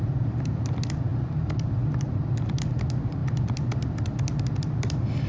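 Keys being pressed on a TI-84 Plus graphing calculator: quick, irregular runs of small plastic clicks, over a steady low hum.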